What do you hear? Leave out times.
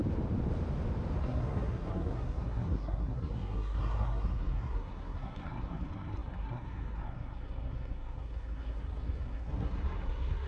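Car driving through city traffic: a steady low rumble of engine and road noise.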